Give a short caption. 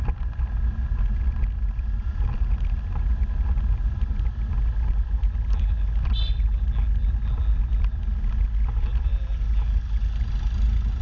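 Motorbike ride heard from on board: a steady engine drone under a heavy, unbroken rumble of wind on the microphone.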